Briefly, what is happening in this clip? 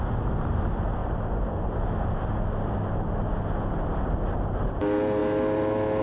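Motorcycle engine heard from the bike itself.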